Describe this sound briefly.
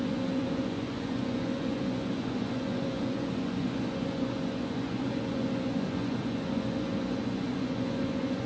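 Doosan Puma 480 XLM CNC lathe running idle with its chuck stopped.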